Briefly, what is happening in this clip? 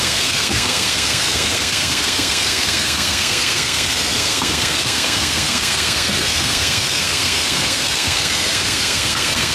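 Light rain falling steadily: a continuous even hiss with faint ticks of single drops here and there.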